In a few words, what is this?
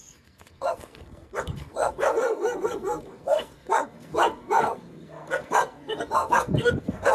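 dog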